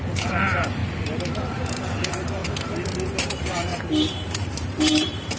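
A few sharp metal clinks from hand tools on an AC compressor's clutch plate as its centre nut is turned with a T-handle socket wrench, over people talking in the background and a steady low hum.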